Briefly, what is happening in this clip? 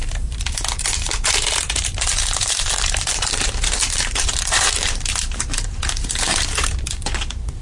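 Foil wrapper of a 2020 Topps Series 2 jumbo card pack being torn open and crinkled by hand.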